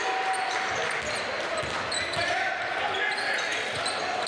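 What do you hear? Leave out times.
Crowd chatter in a gymnasium with a basketball bouncing on the hardwood court during play, echoing in the hall.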